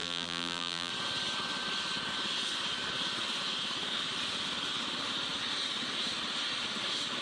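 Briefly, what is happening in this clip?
Boeing MH-139A Grey Wolf helicopter running on the ground with its rotors turning: a steady high turbine whine over the even noise of the rotor and engines, with a faint thin tone that slowly slides lower in pitch.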